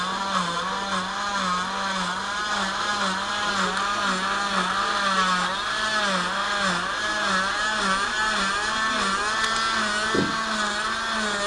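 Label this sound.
cast saw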